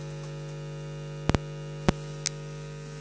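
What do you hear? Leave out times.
Steady electrical hum with a stack of overtones, strongest low down, broken by sharp clicks.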